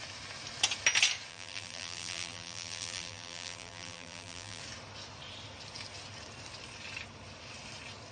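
A few sharp clicks of a utensil knocking against a non-stick frying pan about half a second in, then a spatula stirring and scraping through a curry base of onions and tomatoes as it bubbles and sizzles steadily in the pan.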